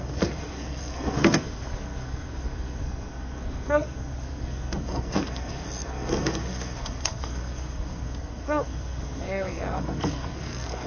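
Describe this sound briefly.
Sculling boat being rowed at a steady rate.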